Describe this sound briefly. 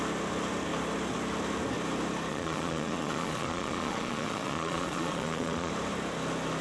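Small stationary engine driving a wooden cassava grater, running steadily at a loud level while cassava roots are fed into the grating drum; its pitch shifts a few times.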